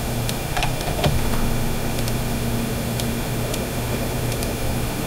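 Computer mouse clicking, a dozen or so scattered clicks with two louder ones about a second in, over a faint steady low hum.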